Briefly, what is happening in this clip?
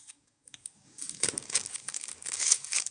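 Clear plastic wrap crinkling and rustling as hands handle and pull at it around a power bank.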